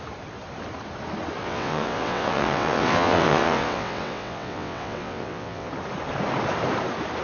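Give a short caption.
Ocean waves.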